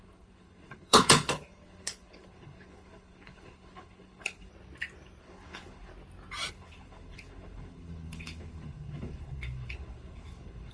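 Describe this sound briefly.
Eating sounds: quiet chewing, with scattered light clicks of chopsticks and spoons against porcelain bowls.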